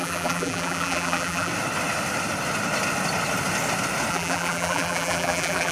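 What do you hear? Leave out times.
Rice combine harvester running steadily as it cuts and threshes rice, growing gradually louder as it comes closer.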